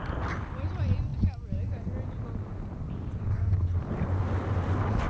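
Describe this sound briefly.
Wind buffeting the action camera's microphone in paraglider flight: a loud rushing rumble that swells and dips in gusts.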